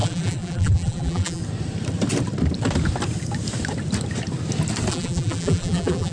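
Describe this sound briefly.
Small waves lapping and slapping against the hull of a small outrigger boat as it rocks, with a low wind rumble on the microphone and scattered small clicks and knocks.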